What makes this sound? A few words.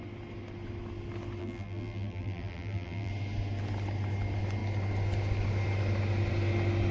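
vehicle engine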